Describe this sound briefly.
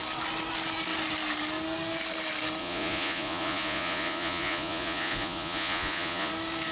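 Small handheld electric grass trimmer running with a steady motor whine, its spinning head cutting grass and leaves at the base of a hedge with rapid crackling and snapping.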